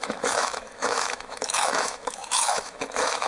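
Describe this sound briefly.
Close-miked crunching of crispy fried chicken batter, bitten and chewed with dense crackles.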